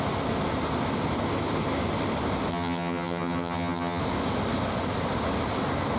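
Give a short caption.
Steady rush of breaking surf.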